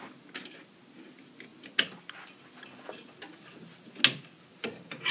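A big screwdriver prying a front brake caliper piston back into its bore, making a few sharp metal clicks and taps against the caliper and pads, the loudest about four seconds in.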